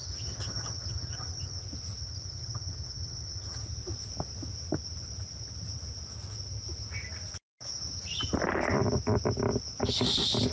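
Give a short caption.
Insects keep up a steady high drone, with bouts of leaves and branches rustling and brushing, and scattered sharp snaps, from a barefoot climber moving through undergrowth and up a tree trunk.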